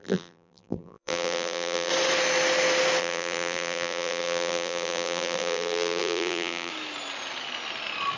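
Electric angle grinder with a wire cup brush running, scouring rust off a brake caliper pad carrier held in a vise. It starts suddenly about a second in and runs at a steady speed. From about halfway its pitch falls steadily as the motor slows.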